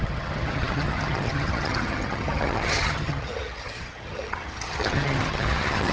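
Seawater lapping and sloshing against rocks, with a louder slosh about two and a half seconds in, over a low rumble on the microphone.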